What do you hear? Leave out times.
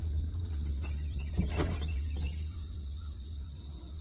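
Outdoor yard ambience with birds chirping on and off over a low steady rumble.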